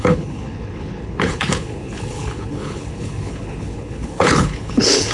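A plastic basin being knocked and bumped a few times over a steady background hiss, with a brief scraping clatter near the end.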